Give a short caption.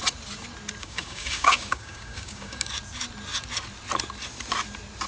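Scattered light clicks, scrapes and rubbing as hands twist and pull at the plastic pulley on the motor assembly of a Bosch Rotak lawnmower, working it off the motor shaft.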